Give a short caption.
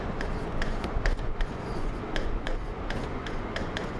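Stylus tip tapping and scraping on the glass of an interactive whiteboard as words are written.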